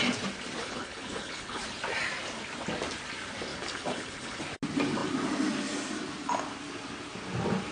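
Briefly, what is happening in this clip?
Water running and splashing.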